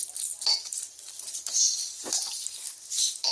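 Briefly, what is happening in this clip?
A hand kneading and squeezing soft dough in a steel bowl: irregular wet squishing and rustling, with a few sharp clinks against the bowl.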